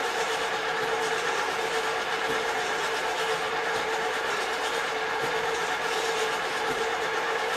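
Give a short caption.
Two small kettle popcorn machines and the 12-volt power inverter powering them, running steadily while the kettles heat up: an even mechanical running sound with a constant mid-pitched tone.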